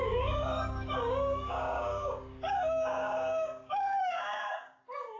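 Cocker spaniel howling and wailing in a string of about six long, wavering cries that sound almost like a person sobbing or screaming; the last one slides down in pitch. These are the distress howls of a dog with separation anxiety left alone at home.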